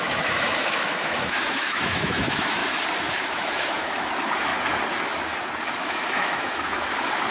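Sea waves washing, with wind on the microphone. A louder rush of water starts suddenly about a second in and lasts a couple of seconds.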